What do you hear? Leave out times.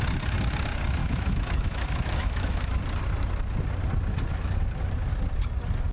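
Tractor engine running steadily, probably at idle, with an even low hum and mechanical clatter.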